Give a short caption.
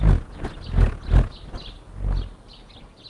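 Small birds chirping.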